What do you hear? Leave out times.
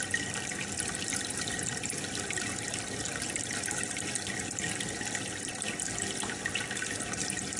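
Aquarium air outlet bubbling steadily: a continuous stream of air bubbles trickling up through the water, with many small pops and splashes at the surface.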